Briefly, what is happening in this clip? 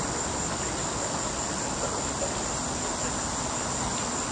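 Cicada singing.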